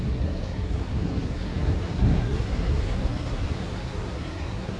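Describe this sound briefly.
Wind buffeting an outdoor microphone, heard as a low rumble.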